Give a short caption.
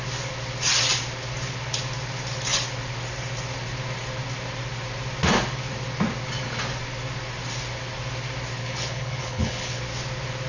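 Cardboard and plastic packaging rustling and scraping as a boxed sofa is unpacked by hand.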